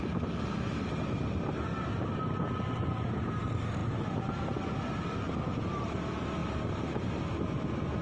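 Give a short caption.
Motorcycle ride: steady engine and road noise with wind rushing over the microphone.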